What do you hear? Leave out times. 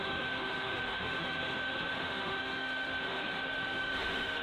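Electric motor and propeller of a Dynam Hawk Sky RC plane running at steady cruise throttle, heard through the analog FPV video link: a steady high whine over constant hiss.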